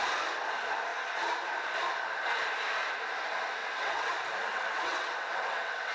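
Wheeled combat robot's electric drive motors and gearboxes running as it drives across a concrete floor: a steady whine over wheel and gear noise, with a brief lull just after the start.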